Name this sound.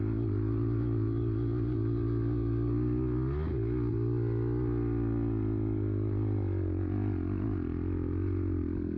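dirt bike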